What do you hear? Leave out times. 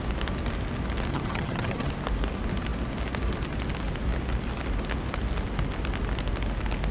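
Rain falling: a steady hiss with many scattered sharp ticks of drops, over a low rumble.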